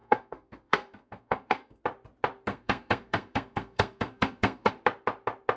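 Chicken breast fillets being pounded flat with a metal meat mallet on a wooden cutting board: a steady run of quick, even knocks, about four to five strikes a second.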